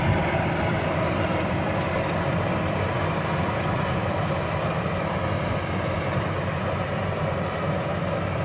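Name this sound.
combine harvester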